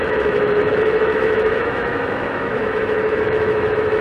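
Wedico 1:14.5 CAT 345D RC hydraulic excavator running, its hydraulic pump giving a steady whine over a motor hum, dipping slightly about halfway through as the boom works.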